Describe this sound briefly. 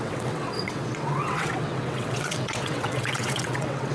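Soaked rice and its water tipped from a plastic tub into a large pot of boiling water: splashing and trickling over the bubbling of the boil, with a few sharp knocks.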